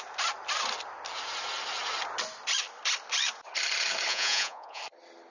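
Cordless drill-driver backing screws out of wooden camper trim, running in a series of short bursts with one longer run, and stopping about four and a half seconds in.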